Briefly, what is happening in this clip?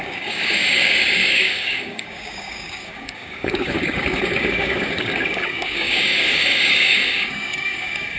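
Scuba diver breathing through a regulator underwater.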